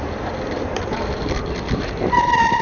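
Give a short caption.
Low rumble of a bicycle riding along a pier walkway with wind on the microphone.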